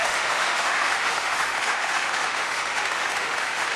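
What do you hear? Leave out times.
Audience applauding: dense clapping that eases off slightly.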